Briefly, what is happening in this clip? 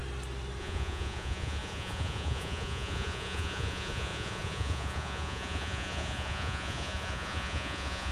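Engine of a log truck overloaded with acacia wood, running steadily as it crawls along a dirt forest track: a loud, even, low drone that holds the same pitch throughout.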